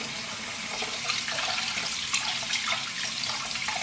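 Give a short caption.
Kitchen tap running steadily, water splashing as a makeup brush is rinsed under the stream to flush out the last of the baby shampoo.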